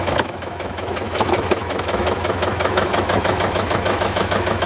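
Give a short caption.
Anchor chain clattering and rattling as it is paid out by hand over a sailboat's bow fitting.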